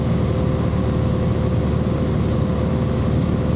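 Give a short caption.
Single-engine propeller airplane in flight: the engine and propeller run loud and steady with no change in pitch, a steady tone riding over the rumble.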